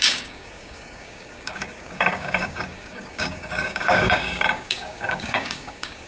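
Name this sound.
rotary tool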